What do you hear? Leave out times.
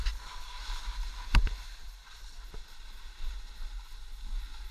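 Wind rumbling on an action camera's microphone while riding down a snow slope, with the hiss and scrape of sliding over crusty snow that swells and fades in waves. A few sharp knocks come from jolts over bumps.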